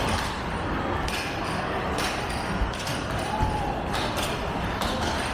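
Basketballs thumping against the backboard and rim of a Nothin' But Net arcade basketball machine, several shots in quick succession, over a steady din of crowd chatter.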